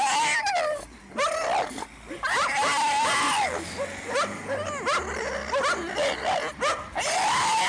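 A small black-and-white dog howling in a string of wavering notes that rise and fall in pitch.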